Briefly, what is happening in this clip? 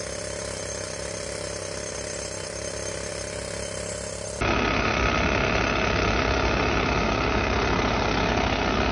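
Hand-held pneumatic rock drills running steadily, drilling into rock with a fast, even hammering.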